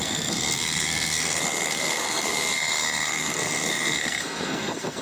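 Engines of a motor scooter and a 49cc petrol mini dirt bike running on the move along a street, with road noise. A steady high whine drops out about four seconds in.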